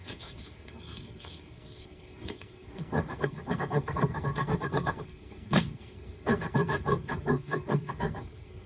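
Fingernail scratching the latex coating off a scratch-off lottery ticket, faint, in two spells of quick strokes, the first about two and a half seconds in and the second about six and a half seconds in, with a single sharp tick between them.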